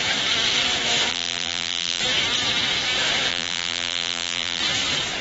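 A steady, high-pitched chorus of night insects.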